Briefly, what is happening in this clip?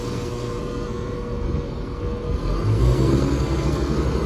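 Class 170 Turbostar diesel multiple unit idling at the platform.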